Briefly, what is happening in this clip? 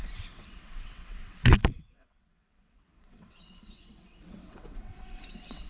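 Riding noise from an electric unicycle on a rocky trail: uneven bumping and wind on the camera microphone.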